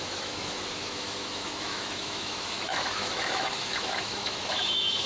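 Steady trickling of water running through an aquaponics system's grow beds and tanks, with some faint irregular sounds in the second half.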